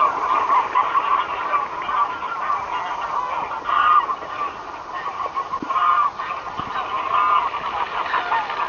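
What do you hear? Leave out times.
Greylag geese honking, many calls overlapping without a break, with a few louder honks standing out now and then.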